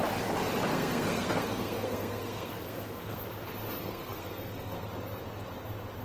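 Intermodal freight train carrying truck trailers rolling past on the rails, a dense steady rumble that slowly fades as the train moves away.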